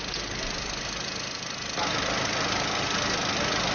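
Steady background hum and noise, which shifts abruptly to a slightly louder, different hum about two seconds in.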